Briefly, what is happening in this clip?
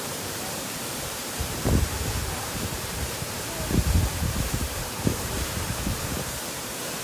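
Waterfall pouring into a plunge pool: a steady rushing hiss.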